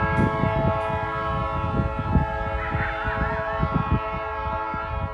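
Diesel locomotive air horn blowing one long, steady multi-note chord as the train approaches a grade crossing. The horn cuts off near the end, with irregular low thumps underneath.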